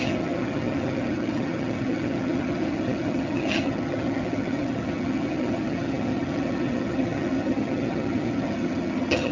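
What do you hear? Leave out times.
A metal spatula clinks and scrapes against a ceramic plate a few times as food is served onto it, over a loud, steady whirring hum.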